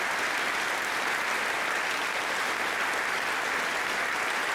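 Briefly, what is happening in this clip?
The last chord of a classical guitar dies away.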